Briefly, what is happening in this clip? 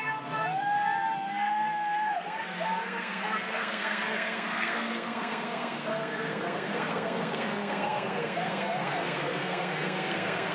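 A pack of sport compact race cars running together on a dirt oval, many engines revving and easing off at once as the field races.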